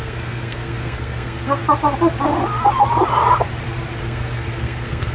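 Young hens clucking: a quick run of short clucks begins about two seconds in and runs into a denser, drawn-out stretch of clucking that stops after about two seconds.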